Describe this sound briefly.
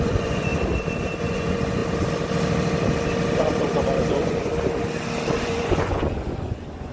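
Hutte HBR 203 D crawler drill rig running on its power pack: a steady engine-and-hydraulics hum that shifts in pitch and level as the controls are worked.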